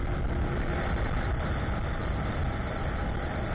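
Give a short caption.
2015 Yamaha YZF-R1M's crossplane inline-four running at steady highway cruising speed through an Akrapovic slip-on muffler, MJS link pipe and factory headers.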